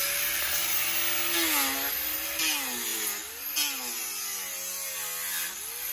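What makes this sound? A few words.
angle grinder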